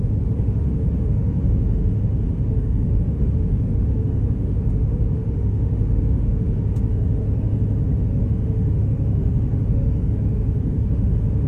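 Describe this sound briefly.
Detroit Diesel Series 60 engine of a straight-piped Peterbilt 379 running steadily at highway cruise: an even, loud low rumble mixed with road noise, heard from inside the cab.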